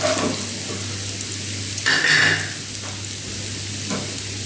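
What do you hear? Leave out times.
Stir-frying in a nonstick frying pan: a plastic spatula scrapes and turns sizzling shallots, garlic and chili in hot oil.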